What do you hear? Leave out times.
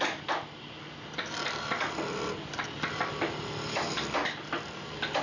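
Wood lathe turning a wooden chair leg while a chisel cuts into it: rapid scraping and rasping with many sharp clicks over a steady motor hum.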